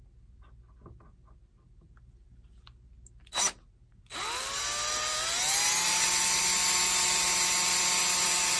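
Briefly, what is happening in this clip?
Cordless drill drilling into the metal housing of a Telechron H clock rotor, pressed on lightly with a greased bit.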